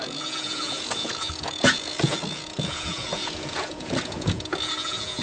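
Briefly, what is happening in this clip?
Spinning-reel drag whining steadily as a hooked fish pulls line off the spool.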